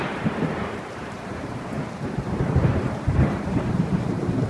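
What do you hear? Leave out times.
Thunderstorm.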